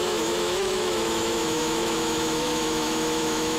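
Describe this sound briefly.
Racing quadcopter's motors and propellers whining steadily, loud from the onboard camera.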